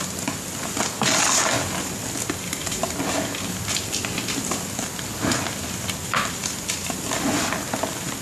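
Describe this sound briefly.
Hands crushing and crumbling lumps of gym chalk: soft crunches and sharp cracks at irregular moments.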